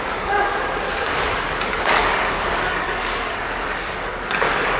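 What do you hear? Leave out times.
Ice hockey play in a rink: irregular sharp clacks and knocks of sticks, puck and boards.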